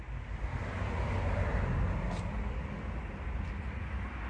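Steady outdoor background noise: a low rumble with a hiss over it, and two faint ticks, one at the start and one about two seconds in.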